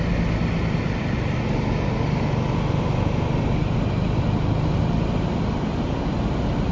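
Steady low rumble of a car driving on a highway, heard from inside the cabin: engine and tyre noise on asphalt.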